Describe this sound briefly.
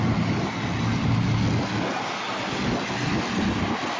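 Tractor engines running steadily as tractors drive past one after another, among them a vintage grey Ferguson.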